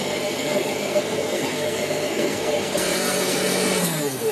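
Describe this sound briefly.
Electric mixer-grinder grinding soaked urad dal into a thick paste, its motor running steadily.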